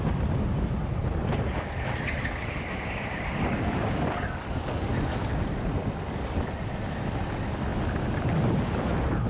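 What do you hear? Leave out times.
Go-kart heard from on board as it laps: the engine runs under throttle with a dense rumble of wind and vibration on the camera microphone, rising and dipping through the lap.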